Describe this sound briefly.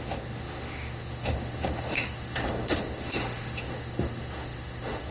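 Large tailor's shears cutting through suit-trouser cloth: a run of soft snips and blade clicks.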